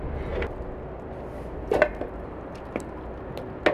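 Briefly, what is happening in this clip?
A metal utensil clanking and scraping against a large stock pot and a metal bowl as boiled lamb pieces are lifted out of the broth and dropped into the bowl, with broth splashing and dripping. The clanks come irregularly, a dozen or more, some of them sharp.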